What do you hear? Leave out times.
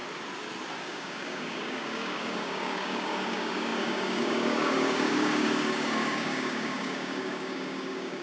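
A motor vehicle passing by.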